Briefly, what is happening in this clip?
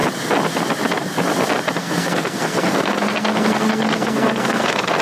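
Speedboat engine running at speed, with heavy wind buffeting the microphone and water spray rushing over it. The engine note shifts a little in pitch now and then.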